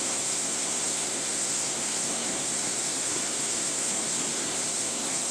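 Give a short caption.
Waterfall pouring into a plunge pool: a loud, steady rushing of falling water.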